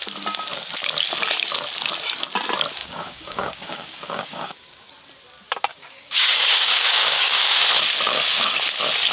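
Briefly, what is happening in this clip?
Snakehead (shol) fish pieces frying in hot oil in a karai: a steady sizzle.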